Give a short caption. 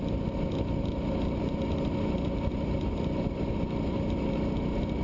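Cruiser motorcycle's engine running steadily at highway cruising speed, mixed with a dense low rumble of road and wind noise, with no revving or gear changes.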